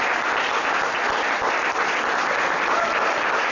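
Audience applauding steadily, a dense even clapping that follows the end of a tango dance.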